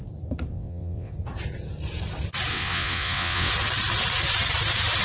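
Fish fillets on a camp-stove griddle and a pan of eggs, potatoes and spinach sizzling steadily, the sizzle starting suddenly a little over two seconds in. Before that, faint bird chirps and a few light clicks.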